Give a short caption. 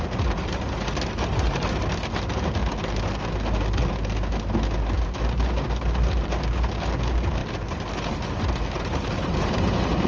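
Heavy rain drumming on a car's roof and windshield, heard from inside the cabin.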